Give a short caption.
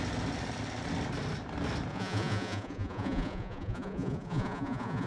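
War-film battle soundtrack: sustained rapid automatic gunfire, steady and dense throughout, with an engine running underneath.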